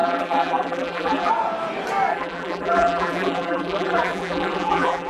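Crowd of spectators shouting and talking over one another, a steady mass of voices in a large hall.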